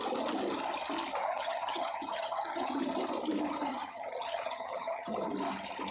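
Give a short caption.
Watery vegetable stew sloshing and splashing as it is ladled from an enamel pot into stainless-steel dog bowls.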